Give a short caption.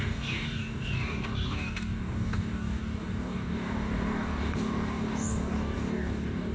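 Birds chirping.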